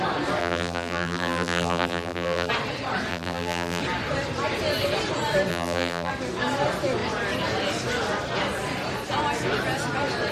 cafe ambience
Recorded with zoom h6 in a cafe